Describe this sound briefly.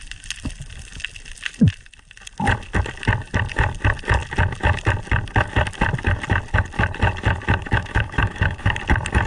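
Underwater water noise picked up through a camera's waterproof housing.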